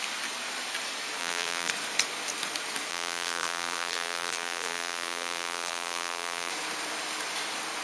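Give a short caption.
Model train running along its track, picked up by a camera riding on it.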